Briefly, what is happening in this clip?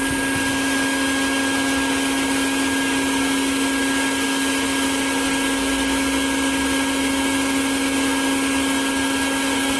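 Bee vacuum running steadily, its motor giving a constant hum as it sucks a honeybee swarm out of an electrical meter box.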